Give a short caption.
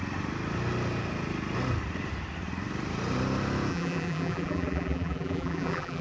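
Motorcycle engine heard from the bike itself, pulling away at low speed. Its pitch rises and falls as the throttle is opened and eased.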